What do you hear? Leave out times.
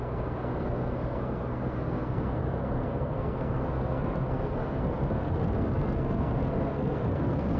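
Yamaha Aerox scooter at riding speed.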